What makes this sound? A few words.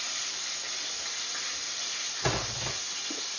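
frying fish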